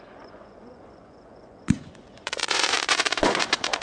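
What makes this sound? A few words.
fireworks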